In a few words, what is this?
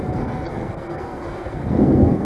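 wind noise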